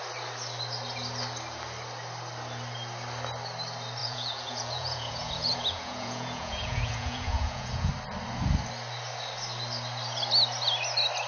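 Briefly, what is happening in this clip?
Insects chirping steadily.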